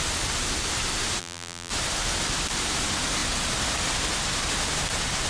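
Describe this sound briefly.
Steady rushing of a waterfall, an even hiss with no rises or breaks.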